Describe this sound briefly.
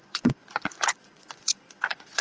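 Trading-card packs being opened and cards handled: wrappers crinkling and cards snapping and clicking at irregular intervals, with denser bursts of crackling now and then.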